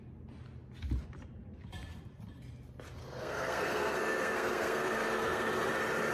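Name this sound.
hair dryer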